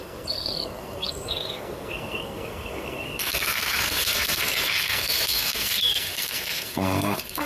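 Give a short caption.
Small birds chirping in short high calls, a morning ambience.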